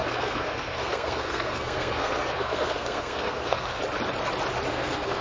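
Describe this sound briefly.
Water lapping and washing against a dock just below the microphone, a steady watery hiss with no break. A faint steady low hum runs underneath.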